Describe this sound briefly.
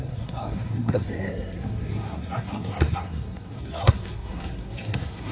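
A basketball bouncing on an outdoor hard court during play, with sharp knocks scattered through, among players' and onlookers' voices calling out.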